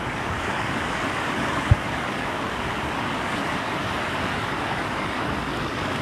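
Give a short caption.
Rough Sea of Japan surf breaking and washing over a rocky shore, a steady rush of churning water.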